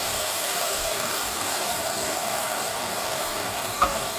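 Tamarind water poured into ginger and chilli powder fried in hot coconut oil, sizzling steadily as the liquid hits the hot pot. A single sharp knock about four seconds in.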